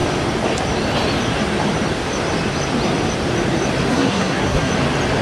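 Steady outdoor background noise with a few faint high chirps.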